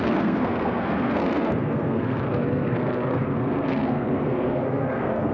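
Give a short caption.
Jet noise from a Sukhoi Su-35S fighter's twin afterburning turbofan engines during an aerobatic display, loud and continuous with a slowly wavering tone.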